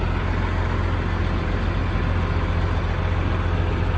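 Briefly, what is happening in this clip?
Case IH STX375 four-wheel-drive tractor's diesel engine idling steadily, an even low hum with no revving.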